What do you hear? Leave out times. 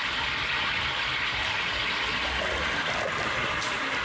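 Steady trickle of running water in a round fish tub.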